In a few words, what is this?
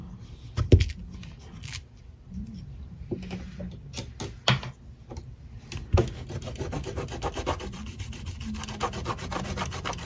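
brush scrubbing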